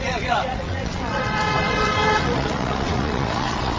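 A vehicle horn sounds once for about a second, around the middle, over a steady background of traffic rumble and voices.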